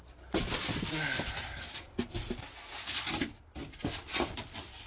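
Rigid foam insulation boards being handled and laid onto wooden bed slats: scraping and rubbing of foam on foam and wood, with a few sharp knocks as the boards drop into place.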